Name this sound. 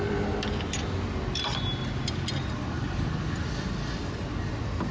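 wrench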